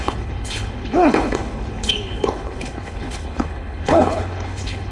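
Tennis ball struck by rackets during a rally: two sharp, loud hits a little under three seconds apart, with softer ball bounces between them.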